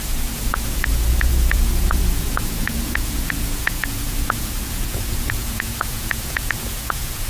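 Light, quick taps of typing on a phone, each a short click with a small pitched ring, two or three a second at an uneven pace, as a food order is entered.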